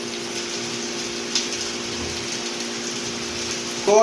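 Chopped carne asada sizzling steadily on a hot comal, an even hiss with a faint steady hum beneath it and a light click about one and a half seconds in.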